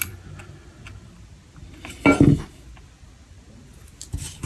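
Small, sparse clicks and taps of HO scale metal wheelsets handled against a steel wheel gauge as the wheels are twisted on their axles to reset their spacing, with one louder short sound about two seconds in and a few quick clicks near the end.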